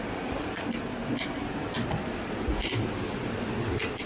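About seven faint, sharp clicks at uneven intervals over a quiet background.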